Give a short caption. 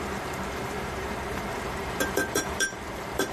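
Steady hiss of a pork-and-vegetable stir-fry cooking in a stainless pan.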